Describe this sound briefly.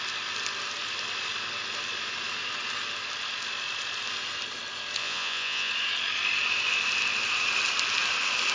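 ATV engine running while riding over a snow-covered road, with many small clicks over a steady whine.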